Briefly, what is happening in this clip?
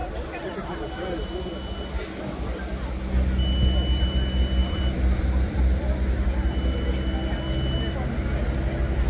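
Crowd of people talking indistinctly in an open plaza, over a steady low rumble and hum.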